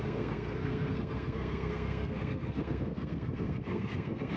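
Honda Activa scooter moving along a road, heard from the seat: a steady rush of wind and road noise over a low engine hum.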